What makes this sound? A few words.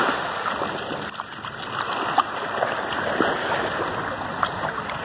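waves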